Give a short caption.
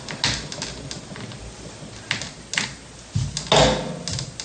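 Hard plastic parts of a nitro RC truck being handled as its fuel tank and retaining clip are worked into the chassis: irregular small clicks and knocks.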